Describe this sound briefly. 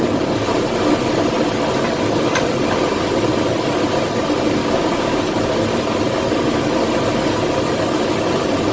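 Steady mechanical hum with hiss, even throughout, with a few faint clicks.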